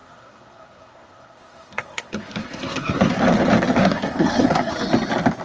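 Plastic ride-on toy car rolling and rattling over grass, starting with a click about one and a half seconds in and fading near the end.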